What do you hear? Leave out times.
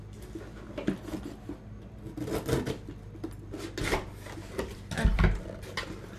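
Scissors snipping and cutting through packing tape on a cardboard shipping box, with irregular crackling, rustling and knocks as the box is handled and opened.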